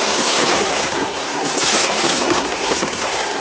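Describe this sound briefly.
A small river's current running over a shallow riffle, a steady rush of water.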